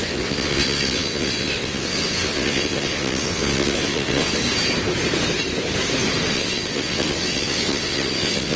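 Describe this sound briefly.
Loaded coal hopper cars rolling steadily past on the rails, a continuous rumble of wheels and cars, with a thin high wheel squeal against the rail that comes and goes.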